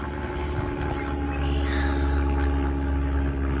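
A motor running steadily: a low drone with several steady tones above it that hold unchanged throughout.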